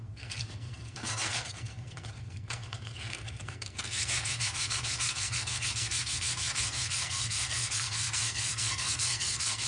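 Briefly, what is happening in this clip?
Hand sanding the edges of pine boards with a piece of 100-grit sandpaper in fast back-and-forth strokes.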